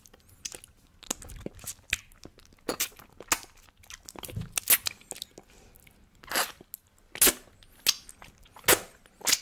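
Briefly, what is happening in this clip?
Close-miked wet mouth sounds from sucking and licking an apple lollipop.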